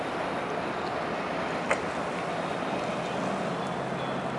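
Boat engines running steadily as vessels move slowly through the harbor, a continuous drone with a low hum. One sharp click about two seconds in.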